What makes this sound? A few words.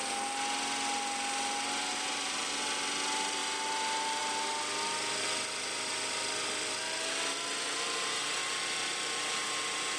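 car engine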